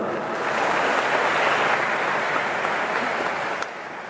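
A congregation clapping: a steady round of applause that starts suddenly and dies away just before the end.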